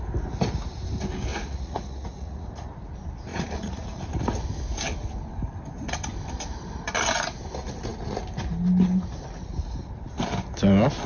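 Steel bricklaying trowel scraping and spreading mortar on a brick pier, with scattered clinks and knocks of bricks being handled and one longer scrape a little past the middle.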